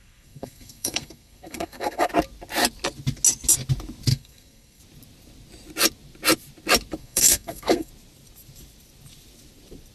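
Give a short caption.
Short scratching and rubbing strokes of marking out angle lines on a beech block, in two bursts of several strokes each separated by a brief pause.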